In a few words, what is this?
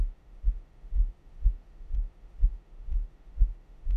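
footsteps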